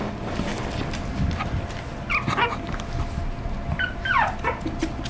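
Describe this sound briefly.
Young puppy whimpering.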